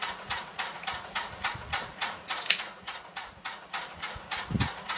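Steady mechanical ticking, about four sharp ticks a second, with a brief low thump near the end.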